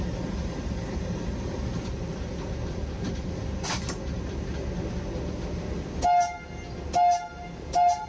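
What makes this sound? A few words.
locomotive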